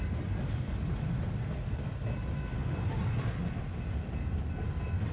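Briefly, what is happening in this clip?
BNSF double-stack intermodal freight train's container well cars rolling past: a steady low rumble of steel wheels on rail with a few sharp clanks. A grade-crossing bell rings throughout.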